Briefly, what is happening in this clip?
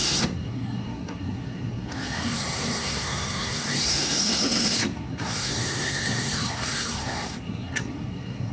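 Makita cordless drill running in three spurts, each spinning up to a steady whine and winding down again, driving screws as a CNC gantry axis is put back together. A few short, sharp knocks of parts being handled follow.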